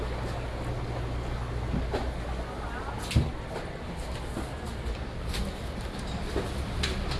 walking in the Public retail market, traffic sound, vendors peddling, Binaural recordings, Sony PCM D100+ Soundman OKM II